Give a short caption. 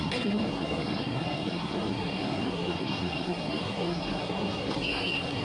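Steady engine and road noise inside a 2018 Gillig Low Floor transit bus under way.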